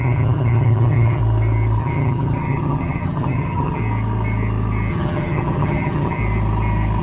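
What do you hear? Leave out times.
JCB 3DX backhoe loader's diesel engine running steadily under load as the front bucket pushes soil, with a rapid repeating high beep over it.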